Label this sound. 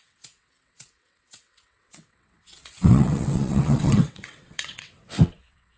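spray can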